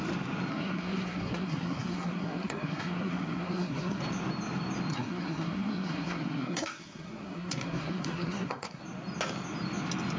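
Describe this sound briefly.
A vehicle engine running steadily at close range, with light metallic clicks and knocks from a hand tool working the latches of an armoured vehicle's steel stowage bin.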